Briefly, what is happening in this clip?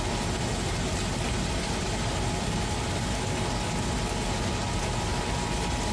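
Shrimp sizzling steadily in a hot frying pan, with a faint steady hum underneath.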